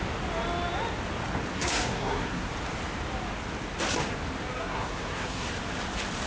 Lexington Ave, New York, NY, USA - Workers shovel snow off the sidewalk
Workers shovel snow off the sidewalk at Lexington Avenue.
United States